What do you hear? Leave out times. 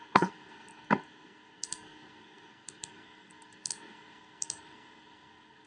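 Computer mouse and keyboard clicks: about a dozen short, sharp clicks scattered irregularly.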